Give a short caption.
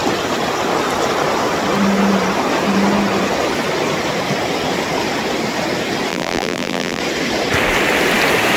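Forest stream running over rocks, a steady rushing of water.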